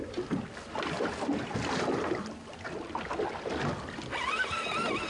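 Water slapping against a small fishing boat's hull, with knocks from rod and reel handling as an angler fights a fish. From about four and a half seconds in there is a faint wavering high whine.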